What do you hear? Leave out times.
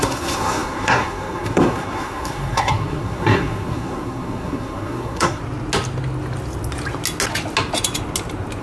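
Kitchenware clinks and knocks against a rice cooker's inner pot, scattered irregularly.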